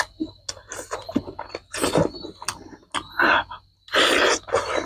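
Close-miked eating of chicken curry with the fingers: wet chewing, lip smacks and a run of small clicks, then a louder, noisy bite into a large piece of chicken about four seconds in.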